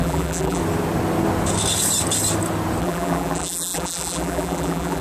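Aerosol carb cleaner sprayed through its thin straw into the small passages of a Tecumseh carburetor jet nut, blowing them clear: one short hiss about two seconds in, then two quick hisses close together near the four-second mark.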